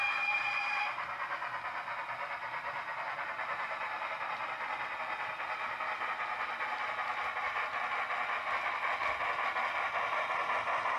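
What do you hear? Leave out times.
Sound decoder in a model LMS Beyer Garratt steam locomotive, playing a Wheeltappers steam sound file through the model's small speaker.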